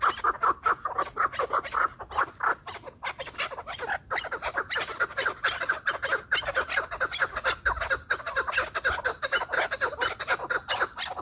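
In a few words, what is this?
partridge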